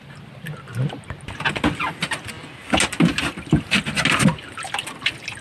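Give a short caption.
Water lapping and sloshing against a small wooden outrigger boat, with irregular small knocks and clicks from fishing line being handled on board.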